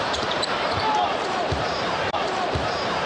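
Arena crowd noise from a live NBA game, with a basketball being dribbled on the hardwood court, a thump about once a second.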